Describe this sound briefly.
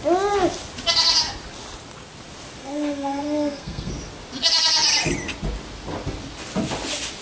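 Goats bleating.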